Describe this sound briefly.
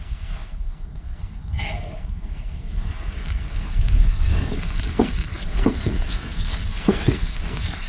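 Campfire of lighter-fluid-soaked split logs and dry grass catching and burning.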